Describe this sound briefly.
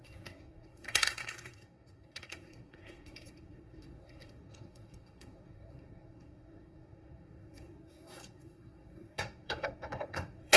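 Wrench clicking and clinking on the washing machine motor's mounting bolts as they are loosened for a belt adjustment. There is one cluster of clicks early.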